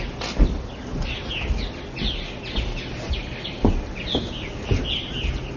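Birds chirping outdoors: a busy run of short, falling chirps repeated many times over. A few low thumps of footsteps on the balcony deck come in between, the loudest about half a second in.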